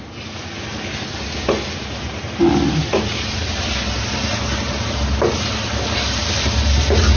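Masala of onion, green chilli and spices sizzling in a steel kadhai while a metal spatula stirs it, with a few sharp clicks of the spatula against the pan. The sizzle grows slowly louder.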